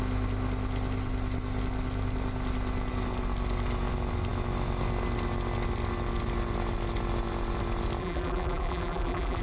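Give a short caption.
Ultralight aircraft's engine and propeller running steadily at low power while taxiing on gravel, heard from a tail-mounted camera.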